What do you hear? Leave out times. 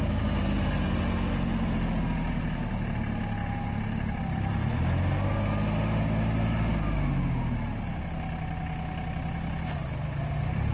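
Compact cab tractor's diesel engine running as the tractor is driven slowly. Its note is steady for most of the time.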